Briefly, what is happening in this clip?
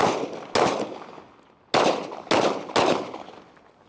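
Six gunshots in two strings of three, each shot ringing off briefly. The pair of triples fits three rounds fired into each of two targets.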